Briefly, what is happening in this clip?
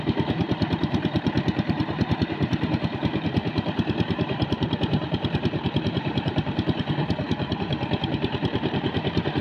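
Two-wheel power tiller's single-cylinder diesel engine running steadily under load with a fast, even chugging as the tiller works through wet paddy mud.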